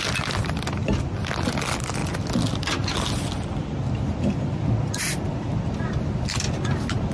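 Plastic snack packaging crinkling and rustling as it is handled, densely for about the first half; after that only a few scattered rustles over a steady background hum.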